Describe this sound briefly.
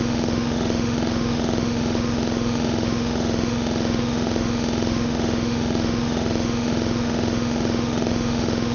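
Engine-driven homemade circular sawmill ripping a board of waru wood.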